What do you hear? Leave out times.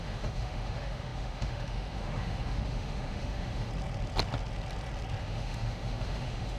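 Wind rushing over the camera microphone and the Cervélo Caledonia road bike's tyres rolling on asphalt at a steady cruise, with scattered sharp clicks from bumps in the road.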